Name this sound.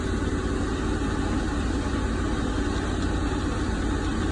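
hop harvester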